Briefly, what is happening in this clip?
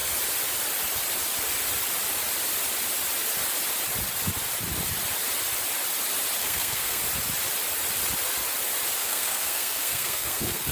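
Steady rush of a waterfall falling through its icy, partly frozen cascade into a pool.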